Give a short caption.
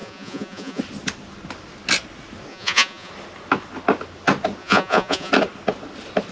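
Hand screwdriver undoing the screws of a caravan window's hinge fittings: a long run of quick, even clicks.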